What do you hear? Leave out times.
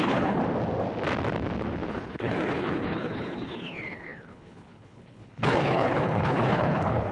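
Artillery shell explosions on an old film soundtrack.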